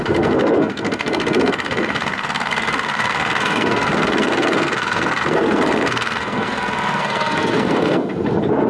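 Kubota RT140 single-cylinder diesel engine of a two-wheel walking tractor running hard with a rapid, even exhaust beat, straining under load as the tractor and its loaded rice trailer are stuck in mud. About a second before the end the brighter, hissier part of the sound cuts off abruptly, leaving a lighter beat.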